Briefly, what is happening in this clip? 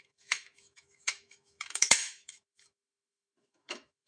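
White plastic modular switch and socket modules being handled and pushed into a plastic modular board frame: a run of short plastic clicks and rattles.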